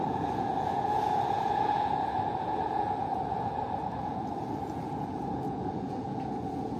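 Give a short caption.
Doha Metro train running, heard from inside the carriage.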